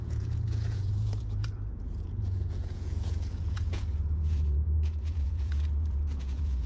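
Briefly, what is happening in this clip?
Handheld litter-picker grabber working through dry grass, twigs and leaf litter under bushes: a run of sharp clicks, crackles and scrapes. Under it runs a steady low rumble.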